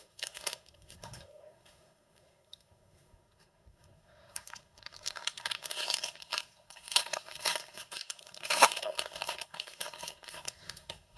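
Plastic wrapping on Panini Mosaic trading-card hanger boxes crinkling and tearing as the boxes are unwrapped by hand. It comes in two spells: a short one at the start, then a longer, busier one after a lull of a few seconds.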